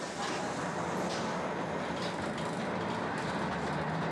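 Jelcz 120M manual-gearbox city bus running along, heard from inside the passenger cabin: steady engine and road noise with cabin rattles. Two sharp knocks come in the first second and a half.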